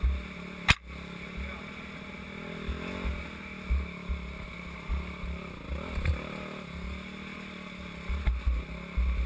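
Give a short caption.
Dirt bike engine revving up and down as it is ridden hard along a rough trail, with repeated low rumbling thumps from wind and bumps on the microphone.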